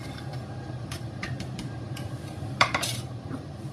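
Kitchen utensils and dishes clinking and knocking: a few scattered light clicks, then a quick cluster of sharper clatters about three seconds in, over a low steady hum.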